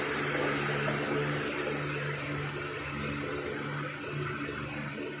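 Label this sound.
radio static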